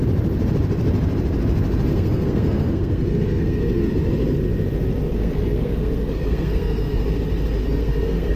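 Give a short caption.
Helicopter in flight, heard on board: steady, loud rotor and engine noise mixed with wind rush, heaviest in the low end.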